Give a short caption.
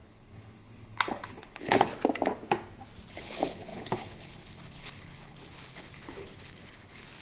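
Irregular clinks, taps and knocks of small hard objects, such as button badges and a wristwatch, being picked up and set down while rummaging through a box of old belongings.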